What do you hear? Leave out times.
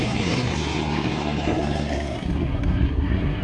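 Piston engines of vintage propeller aircraft flying past.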